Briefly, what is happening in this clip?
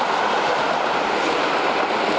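Two GWR 4-6-0 steam locomotives, a Hall and a Castle, heading a passenger train.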